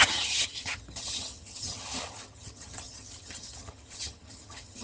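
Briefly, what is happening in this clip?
Paper rustling and brushing as the thick, collaged pages of a handmade junk journal are handled and turned.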